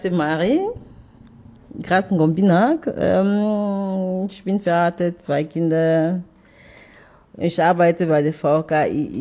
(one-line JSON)
{"title": "Office of AfricanTide Union, Dortmund - zwischen den Kulturen...", "date": "2018-02-10 11:30:00", "description": "... Raisa interviews Marie… they get talking about the education of children. How to turn the difficulty of life between two cultures in to an advantage…?!", "latitude": "51.52", "longitude": "7.47", "altitude": "83", "timezone": "Europe/Berlin"}